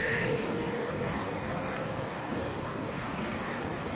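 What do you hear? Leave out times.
Go-kart engine running hard, its pitch dipping and climbing again as the kart brakes into corners and accelerates out.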